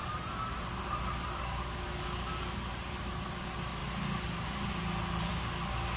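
Steady background of insects chirping, with a low hum underneath.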